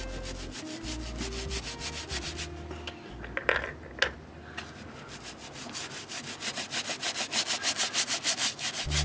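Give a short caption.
Rapid back-and-forth scrubbing on the welt of a leather work boot, as the welt is cleaned and treated against hydrolysis.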